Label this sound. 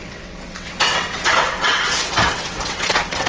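dishes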